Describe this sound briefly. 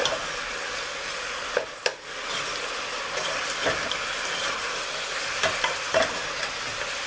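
Oxtail pieces sizzling as they brown in hot oil in a pot, with a wooden spoon stirring and turning them, scraping and knocking now and then against the pot.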